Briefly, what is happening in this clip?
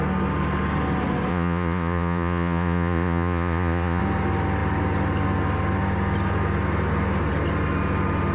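Riding lawn mower running steadily as it drives and mows through pasture grass, an even engine drone with no change in speed.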